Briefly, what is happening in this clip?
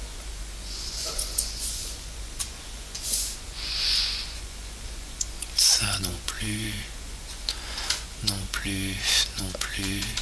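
Scattered clicks from computer input, with soft mumbled words in between over a steady low hum.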